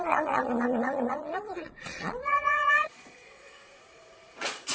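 A domestic cat yowling in a long, wavering call that slides down in pitch while it licks paste from a tube, then a short meow about two and a half seconds in. A few sharp knocks come near the end.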